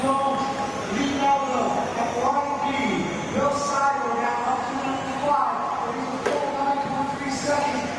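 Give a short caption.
Electric motors of 1/10 scale radio-control touring cars whining, the pitch rising and falling over and over as the cars accelerate and brake through the corners.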